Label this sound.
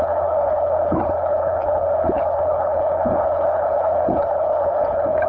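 drone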